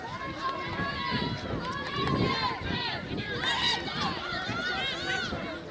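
Several voices shouting and calling over one another at a soccer game, with no clear words.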